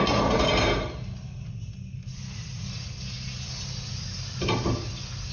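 Kebab wrap frying in an oiled pan on high heat: a steady sizzle that rises about one and a half seconds in. Near the start comes a brief clatter as a plate is set on top to press the wrap, and a short knock comes near the end.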